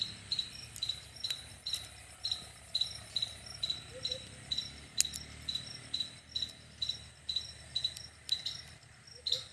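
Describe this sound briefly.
A cricket chirping steadily.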